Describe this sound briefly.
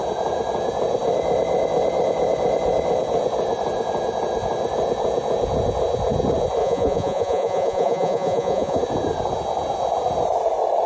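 Radio-controlled model truck's electric drive motor and gearbox whining steadily as it hauls a trailer loaded with dirt.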